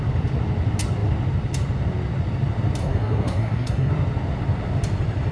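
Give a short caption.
GE CC 201 diesel-electric locomotive's engine running with a steady low rumble as the locomotive rolls slowly through a tight curve.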